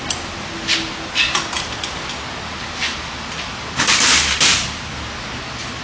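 Scattered metal clicks and knocks of tools and parts being handled, then about four seconds in a louder sliding clatter, typical of a steel rolling tool chest drawer being pulled open and pushed shut.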